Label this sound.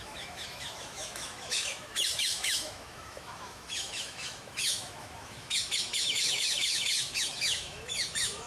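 parakeet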